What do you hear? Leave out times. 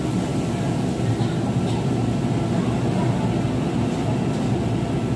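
Steady, unbroken restaurant din: a continuous rushing noise typical of a table-grill exhaust fan, with faint background chatter.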